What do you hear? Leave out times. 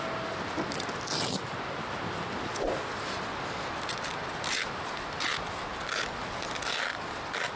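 Nylon tent carry bag being handled, its webbing straps and buckles unfastened: a run of short rustles, scrapes and clicks.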